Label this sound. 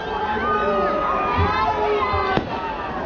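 fireworks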